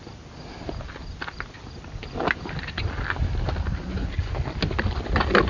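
Scattered light knocks, bumps and rustles of a person shifting across onto a wheelchair-lift transfer seat, over a low, uneven rumble.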